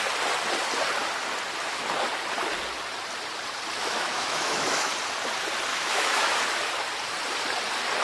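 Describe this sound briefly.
A steady rushing, water-like noise that swells and eases.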